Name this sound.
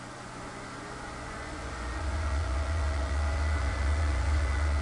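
computer fan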